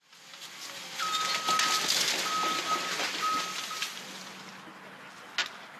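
Road traffic going by, with one vehicle passing louder for a few seconds and a faint high whine coming and going while it passes. Two sharp knocks near the end.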